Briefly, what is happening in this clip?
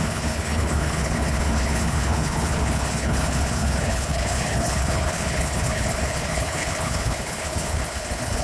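Chevrolet Silverado 1500 V8 engine idling steadily, heard with the hood open, with a thin high whine over the idle.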